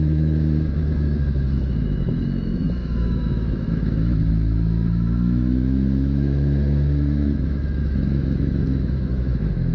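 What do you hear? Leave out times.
2018 Suzuki GSX-R1000R's inline-four engine running at low road speed, heard close from on the bike.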